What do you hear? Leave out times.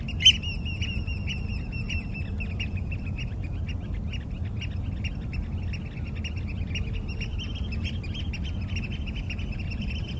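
Tropical rainforest ambience: a continuous high, rapidly pulsing chorus of chirps with bird calls over it and a low steady rumble underneath.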